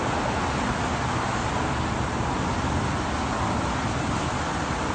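Steady traffic noise from a distant multi-lane highway, the tyres and engines of passing cars and trucks blending into one even rush.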